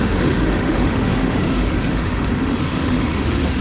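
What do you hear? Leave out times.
Norfolk Southern diesel freight locomotive sounding its horn as the lead engines pass close by: a chord of several tones in a few blasts.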